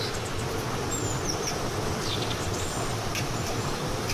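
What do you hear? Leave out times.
Small birds chirping in short trills and insects buzzing, with many scattered clicks and clinks of forks scraping a metal tray as cooked chicken is shredded.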